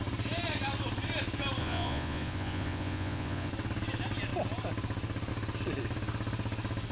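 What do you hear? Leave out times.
Suzuki ATV engine running steadily as the quad wades through deep, muddy water.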